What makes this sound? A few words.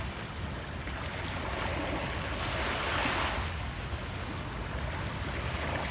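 lake waves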